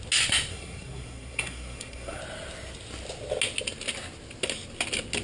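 Scattered light clicks and taps of hand tools and metal parts being handled against the engine's timing cover, a dozen or so irregular knocks over a low steady background.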